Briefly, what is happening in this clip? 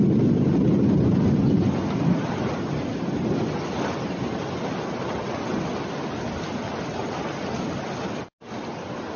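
Steady heavy rain falling on leafy trees.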